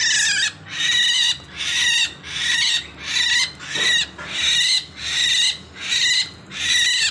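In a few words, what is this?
myna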